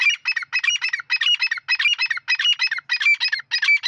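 Grey francolin (teetar) calling: a loud, rhythmic run of high-pitched repeated calls, about two a second, with no pause.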